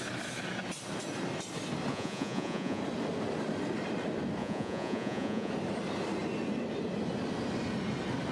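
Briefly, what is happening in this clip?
Double-stack container freight train passing at close range: a loud, steady rumble of steel wheels rolling over the rails as the well cars go by.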